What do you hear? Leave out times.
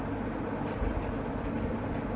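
A steady low background hum runs through.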